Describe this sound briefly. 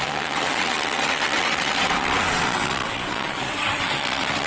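Heavy machinery running loudly.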